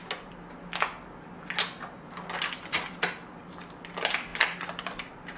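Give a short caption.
Kitchen things set down and handled on a stone countertop, scattered knocks and clicks.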